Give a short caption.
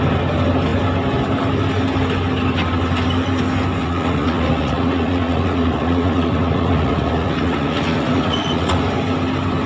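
Komatsu hydraulic excavator's diesel engine running steadily with a constant hum, heard from inside the operator's cab.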